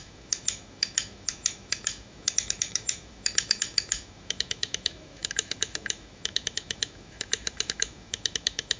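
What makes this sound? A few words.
mouse click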